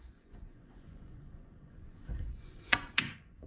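An 8-ball pool shot played with screw (backspin): two sharp clicks about a quarter-second apart, the cue tip striking the cue ball and the cue ball hitting the object ball, then another ball click near the end.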